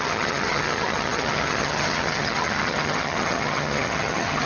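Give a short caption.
Fast river water rushing and churning through turbulent rapids, a steady, even rush.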